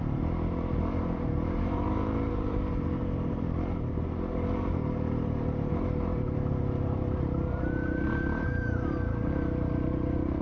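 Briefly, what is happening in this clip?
Dirt bike's 450cc single-cylinder four-stroke engine running under way, its pitch rising and falling several times as the throttle is rolled on and off.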